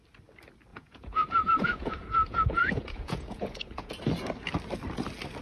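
Horse walking on rocky, gravelly ground, its hooves knocking and scuffing, starting about a second in. About one and a half seconds in comes a quick run of short whistled notes on one pitch that ends in a rising slide.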